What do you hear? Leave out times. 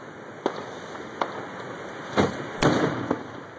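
Aerial firework shells bursting overhead.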